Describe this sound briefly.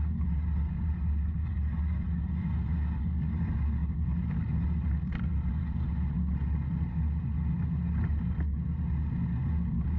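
Steady low rumble of a vehicle rolling down a road, with wind on the microphone.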